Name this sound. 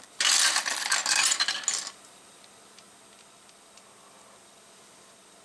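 LEGO bricks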